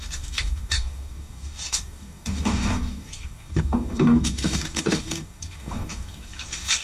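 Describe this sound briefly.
A toothbrush scrubbing a small metal Holley carburettor part, quick scratchy strokes, to clear off leftover bits of old gasket.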